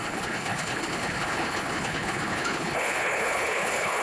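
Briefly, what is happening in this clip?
Petromax HK500 kerosene pressure lantern burning with a steady loud hiss.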